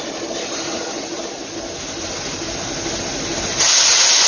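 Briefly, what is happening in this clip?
Standing steam locomotive blowing off steam.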